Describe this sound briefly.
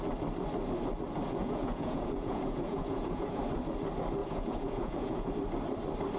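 Ex-Hammond Lumber 2-8-2 saddle-tank steam locomotive running under way, heard right beside its driving wheels: a steady, dense clatter of wheels, side rods and running gear on the rails.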